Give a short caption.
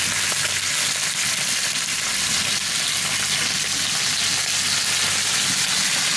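Whole Indian mackerel sizzling steadily as they fry in hot oil in a wide iron kadai, with a few light clicks of a metal turner.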